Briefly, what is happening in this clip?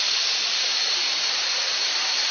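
Steady woodland ambience: an even high hiss with a constant high-pitched drone.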